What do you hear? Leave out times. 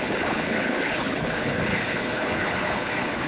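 Eurocopter EC135 twin-turbine helicopter running on the ground with its rotor turning: a steady turbine whine over rotor noise.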